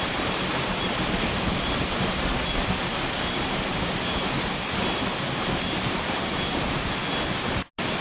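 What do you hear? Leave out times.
Waterfall pouring into its plunge pool.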